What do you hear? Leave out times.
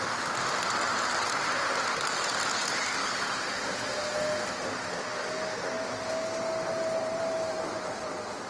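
O-gauge model train running on its track.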